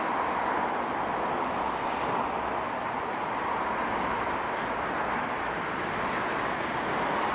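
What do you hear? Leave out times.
Boeing 737's jet engines running at taxi power: a steady rushing noise that holds at much the same level throughout.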